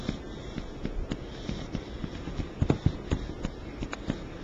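Soft, irregular taps and scuffles of a miniature pinscher playing and scrabbling on a couch over a toy.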